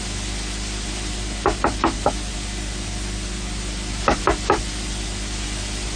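Knocking on a door: four quick knocks, then three more about two and a half seconds later, over a faint steady hum.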